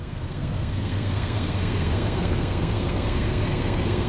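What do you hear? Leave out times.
Ka-52 attack helicopter heard from inside the cockpit: the steady drone of its engines and coaxial rotors.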